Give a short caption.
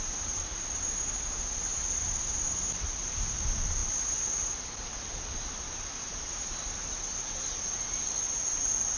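Steady, unbroken high-pitched drone of an insect chorus from the summer fields and woods, with a low, uneven wind rumble underneath.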